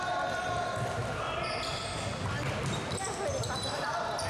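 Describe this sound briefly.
Basketball game sounds echoing in a large indoor hall: a basketball bouncing on the wooden court, many short high-pitched sneaker squeaks, and a steady mix of indistinct voices from players and people at the sideline.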